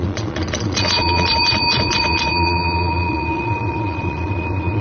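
A chrome desk service bell is struck rapidly by a cat's paw, about seven dings in a second and a half starting about a second in, after a few faint clicks of the plunger. The last ring hangs on and fades away.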